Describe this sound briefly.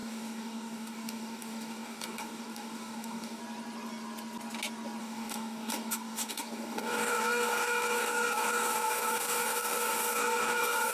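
Grizzly wood lathe spinning an aromatic cedar blank on a faceplate while a turning tool cuts into it: a steady machine hum with a hiss.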